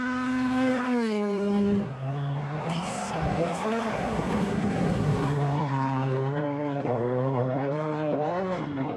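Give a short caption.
Rally cars at speed, their engines revving hard and shifting up through the gears, with the pitch dropping in steps on downshifts and brief dips as the throttle lifts for corners. Three such dips.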